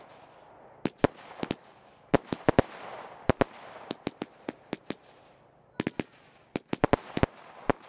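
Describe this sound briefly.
Lesli Boa Constrictor firework cake firing: after a short lull, a long rapid string of sharp bangs as shells burst overhead, with crackle between them.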